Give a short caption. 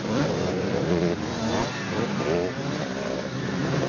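Several vintage twinshock motocross bikes racing, their engines overlapping and revving up and down in pitch as they work through a bend.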